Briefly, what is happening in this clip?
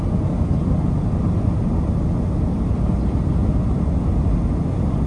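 Steady low rumble inside the cab of a parked van with its engine running.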